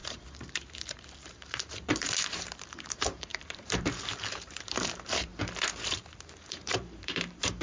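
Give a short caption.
Hands squeezing and stretching soft, sticky slime: a run of sharp, wet crackles and clicks as it is kneaded and pulled.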